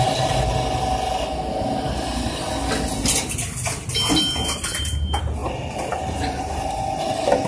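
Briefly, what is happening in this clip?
Reverse vending machine taking in plastic bottles.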